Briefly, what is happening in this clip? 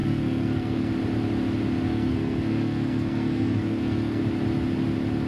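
Steady cabin noise of a Boeing 787-8 airliner in its climb after takeoff: an even engine and airflow drone with a low, steady hum.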